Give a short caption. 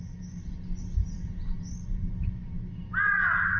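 Crows cawing.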